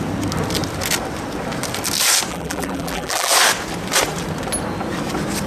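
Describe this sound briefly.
Hook-and-loop (Velcro) fasteners on a nylon plate carrier being torn apart in five rips, two of them long and three short, amid rustling of the webbing and pouches.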